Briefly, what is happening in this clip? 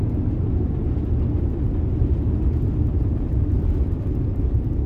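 Cabin noise of an Asiana Airlines Airbus A350 landing.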